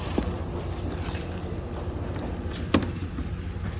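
A display pistol being handled on a store counter gives a sharp click about three seconds in, with a smaller knock near the start, over a steady low room hum.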